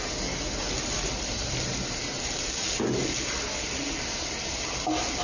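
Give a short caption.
Whole fish sizzling on an electric grill plate over low heat: a steady high hiss with a few scattered crackles and pops.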